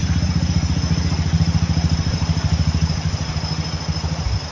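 A motor engine running at a steady pace, a low, fast, even pulsing that fades out near the end.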